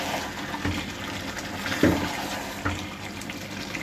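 Wooden spoon stirring a wet mince-and-potato curry in an aluminium pot, a steady wet bubbling sound with a few dull knocks of the spoon against the pot.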